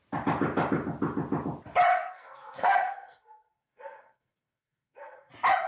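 Large corded-coat dog (Komondor) barking: a low, rapidly pulsing sound for about a second and a half, then several sharp barks, the loudest two about a second apart and another near the end.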